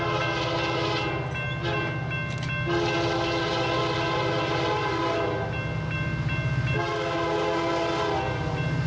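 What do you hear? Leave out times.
Approaching diesel locomotive sounding its multi-tone air horn in a series of long blasts over a rising engine rumble.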